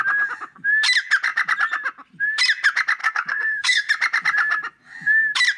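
A caged partridge calling loudly in about five bouts, each a quick run of sharp repeated notes lasting around a second, with short gaps between.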